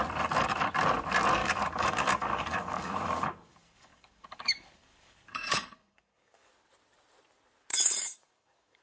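Cast-iron bench vise being tightened on a tool: a loud, grating scrape from the turning handle and screw for about four seconds. A few short knocks and a sharp metallic clink with a brief ring follow.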